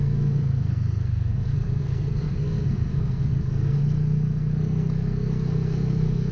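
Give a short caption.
Polaris RZR XP 1000 side-by-side's parallel-twin engine running as it drives, its pitch rising and falling gently with the throttle.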